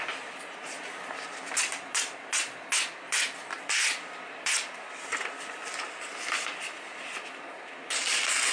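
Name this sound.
knife cutting paper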